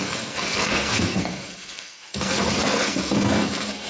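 Plastic bags of meat rustling and crinkling as they are shoved into a plastic freezer drawer, with a sharp knock near the end.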